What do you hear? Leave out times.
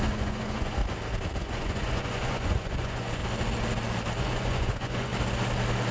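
Duramax turbo-diesel engine in a Humvee running steadily at road speed, heard from inside the cab as a low, even drone over road and tyre noise, with wind buffeting the microphone.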